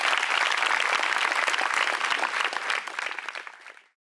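Audience applauding, dense clapping that fades away and stops about four seconds in.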